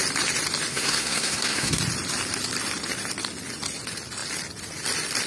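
Leaves of a freshly picked poplar branch rustling as the branch is shaken by hand, a crisp crackly rustle that is loudest at first and fades toward the end.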